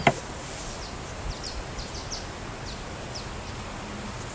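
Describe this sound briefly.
Carniolan honeybees humming around an open top-bar hive.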